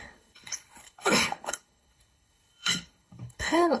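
The screw-on lid of an aluminium slime tin being twisted off by hand, with scraping and rubbing, and a single sharp click about three seconds in. A few words of speech follow near the end.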